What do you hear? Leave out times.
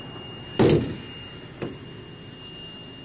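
Metal bangs from the minibus's doors and body.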